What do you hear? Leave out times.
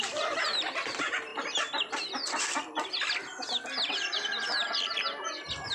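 A flock of young chickens clucking, with a steady stream of high, short peeps.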